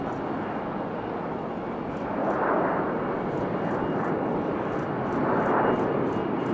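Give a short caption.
Airbus A330-243MRTT tanker's Rolls-Royce Trent 700 jet engines on approach.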